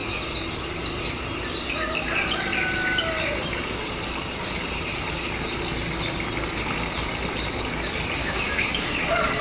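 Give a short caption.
Outdoor ambience of a dense, steady, high shrill chirring from insects.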